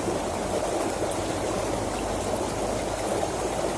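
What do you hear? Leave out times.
Steady rush of water flowing fast along a small irrigation ditch.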